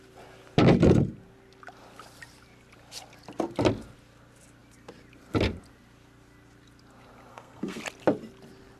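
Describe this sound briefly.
Small fishing boat under way on the river: a faint steady hum with about a dozen irregular knocks.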